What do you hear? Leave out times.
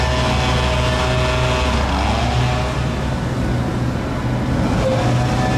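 Tatra tram moving slowly over a temporary climbing switch: a steady low hum with whining motor and gear tones above it.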